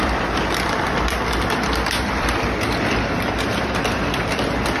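Model train running on its track: a steady low hum and hiss with irregular light clicks and ticks.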